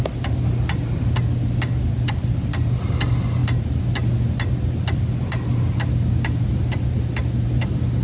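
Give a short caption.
Vintage German three-weight cuckoo clock ticking steadily, its escapement giving even clicks over a steady low hum.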